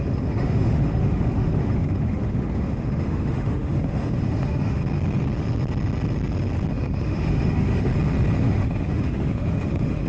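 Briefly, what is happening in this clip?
Helicopter in steady cruising flight, its rotor and engine making a loud, even drone heard from inside the cabin, with a faint steady high whine over it.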